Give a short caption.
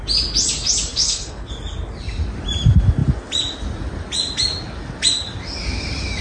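Wild birds calling in woodland.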